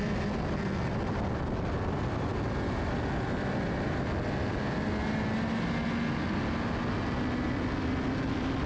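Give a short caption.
USAC midget race car's engine running hard under racing speed, heard onboard from the open cockpit.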